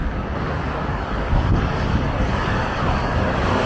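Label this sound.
traffic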